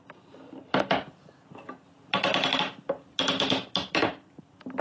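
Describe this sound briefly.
Hammer blows on wood, knocking pine uprights down into the mortises of a curved base piece.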